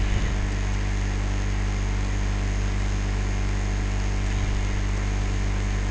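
Steady electrical mains hum with a faint hiss, the background noise that lies under the whole recording.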